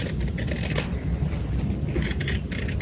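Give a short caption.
Scissors snipping through layered fabric just outside a sewn seam, a long run of quiet, irregular cuts.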